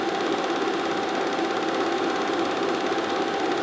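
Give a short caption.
Film projector running during the transfer of silent cine footage: a steady mechanical whirr with a constant hum that does not change.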